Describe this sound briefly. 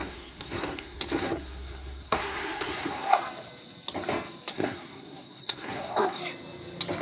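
A spoon stirring a thick chicken liver and gizzard curry in a kadai.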